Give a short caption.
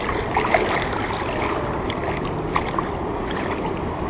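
Shallow river water flowing and sloshing around a person wading.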